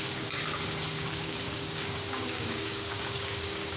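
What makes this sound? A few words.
deep frying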